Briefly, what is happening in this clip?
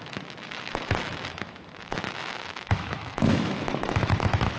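Aerial fireworks display.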